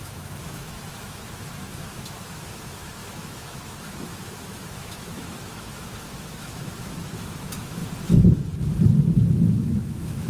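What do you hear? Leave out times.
Thunderstorm: steady rain throughout.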